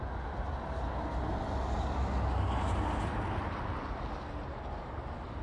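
A vehicle passing: a noise that swells to its loudest about two and a half seconds in and then fades, over a steady low rumble.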